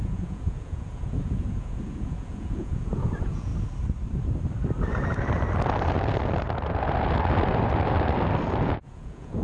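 Wind buffeting an action camera's microphone held out on a selfie stick in paraglider flight: a steady low rumble that swells into a louder, hissier rush about halfway through, then drops off suddenly about a second before the end.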